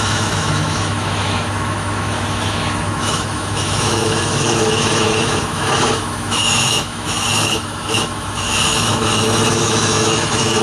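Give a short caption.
Wood lathe running with a steady hum while a flat scraper cuts the spinning palm-wood cylinder, a continuous scraping and rasping of steel on wood.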